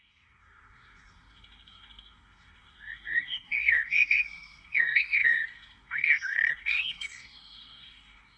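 Birds chirping and singing, with a run of loud, sweeping chirps from about three to seven seconds in and fainter buzzy trills before and after.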